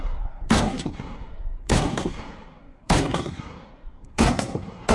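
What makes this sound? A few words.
pistol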